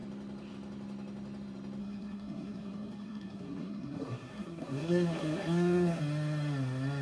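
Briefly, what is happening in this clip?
Chainsaw cutting down a star pine, its engine pitch rising and falling as it revs and bogs into the wood, muffled as heard from inside the house.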